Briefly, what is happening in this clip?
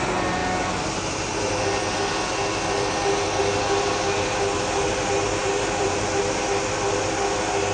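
CNC profile machining center milling an aluminum extrusion: a steady spindle whine with several held tones over the cutting noise and a hiss from the coolant spray.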